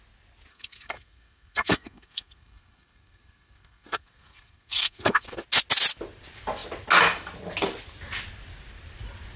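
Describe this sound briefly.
Hand tools being handled on a workbench: scattered sharp clicks and knocks.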